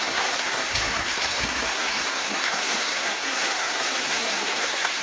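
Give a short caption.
Water rushing steadily through an opened breach in an old beaver dam of sticks and clay, as the pond held behind it drains down the canal.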